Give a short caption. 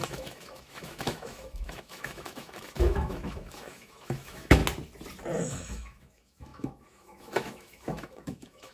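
Plastic water bottle being handled and crinkled close to the microphone, with many sharp crackles and knocks, over water running at the kitchen sink.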